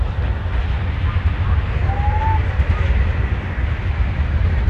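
Steady low outdoor rumble, with one short rising chirp-like call about two seconds in.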